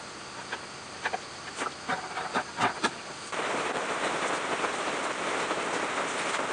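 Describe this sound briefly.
Scattered light metallic clicks and taps as small metal fittings are pressed onto a diesel engine's sheet-metal fuel tank.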